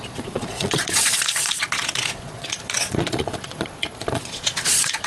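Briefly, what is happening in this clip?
Aerosol spray paint cans hissing in several short bursts, with sharp clicks and knocks of the metal cans being handled, picked up and set back down.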